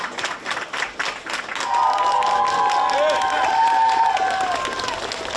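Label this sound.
applause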